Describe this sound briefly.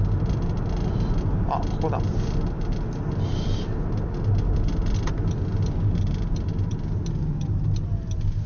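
Road and tyre noise in the cabin of a Honda Odyssey Hybrid minivan on the move.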